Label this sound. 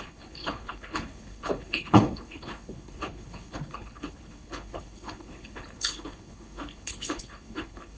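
chewing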